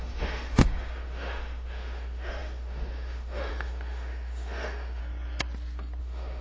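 Heavy, rhythmic breathing of wrestlers grappling on the floor, with a sharp thump about half a second in and a fainter knock near the end, over a steady low electrical hum.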